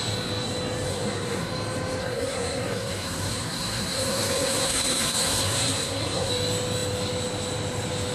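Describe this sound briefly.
A 64 mm eight-blade electric ducted fan on a brushless motor whining steadily as the RC model flies, over a wind noise hiss.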